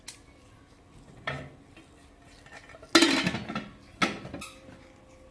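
Aluminium lid clanking as it is set and settled onto a large metal cooking pot, then a metal slotted spoon clanking as it is laid on the lid. Several sharp metal knocks with a short ring, the loudest a little under three seconds in.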